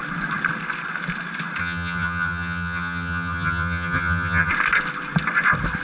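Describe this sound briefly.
Scuba diver breathing underwater, heard at close range: gurgling exhaust bubbles.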